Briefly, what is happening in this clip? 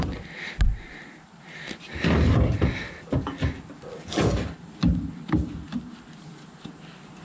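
Metal knocking while a drive shaft's U-joints are worked on.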